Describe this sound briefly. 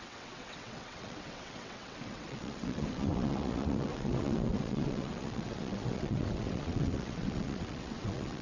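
Thunderstorm.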